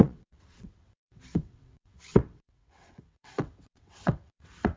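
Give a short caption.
Paperback books being set down and knocked into place on a shelf.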